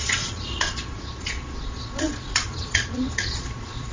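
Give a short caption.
Metal spoons clinking and scraping against bowls during a meal, in scattered irregular clicks.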